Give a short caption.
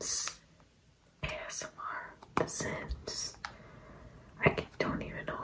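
A young woman whispering in short breathy phrases.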